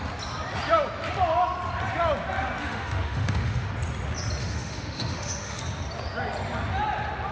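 Basketball game noise in an echoing gymnasium: indistinct shouts from players and spectators, a basketball bouncing on the hardwood floor, and short high sneaker squeaks as players run the court. The loudest shouts come about a second and a half to two seconds in.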